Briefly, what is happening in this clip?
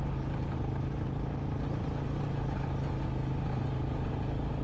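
Honda Recon 250 ATV's single-cylinder four-stroke engine running steadily at an even low pace, with the rattle and crunch of riding over a rocky gravel trail.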